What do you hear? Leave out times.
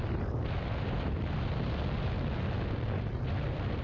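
Wind buffeting the microphone of a camera on a maxi scooter at road speed: a steady, heavy low rumble of rushing air with road and engine noise mixed in.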